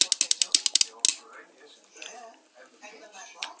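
Fingernails tapping quickly for ASMR, about a dozen sharp taps in a second, then one last tap a moment later.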